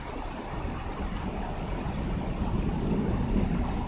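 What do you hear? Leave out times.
Rain falling steadily during a thunderstorm, with low thunder rumbling.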